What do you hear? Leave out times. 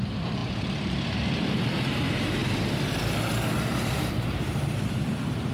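Boeing 737-800's CFM56-7B jet engines heard as a steady low rumble as the airliner recedes overhead.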